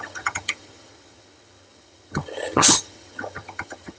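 An old Laser 3/8-inch insulated slipper torque wrench, set to 25 Nm, releasing once at its set torque on a torque tester. The release is a single loud, sharp snap about two-thirds of the way in. A quick run of light ticks follows it, and a few faint ticks come near the start.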